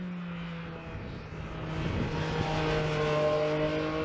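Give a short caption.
2022 Porsche 718 Cayman GT4 RS's naturally aspirated 4.0-litre flat-six passing trackside at speed, revs rising and falling repeatedly as the car accelerates and slows through corners, across several abrupt cuts between passes.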